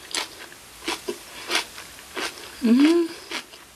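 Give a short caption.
Close-miked eating: crunchy chewing and biting with many sharp clicks, and two longer slurps of cold broth.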